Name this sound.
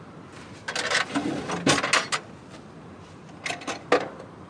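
spanner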